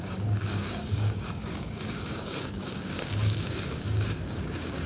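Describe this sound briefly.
Black plastic polybag crinkling and rustling, with scattered small crackles of soil, as onion clumps are pressed into the bags by hand.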